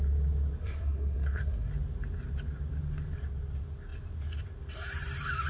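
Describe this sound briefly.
550 nylon paracord being handled and worked into a knot.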